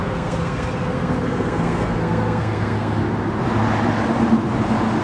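Steady, even hum of a running vehicle engine with road traffic noise, no distinct events.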